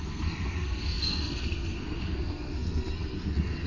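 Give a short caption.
Freight train of boxcars and double-stacked container cars rolling past. It makes a steady low rumble, and high-pitched wheel noise comes and goes over it. Heard from inside a moving car.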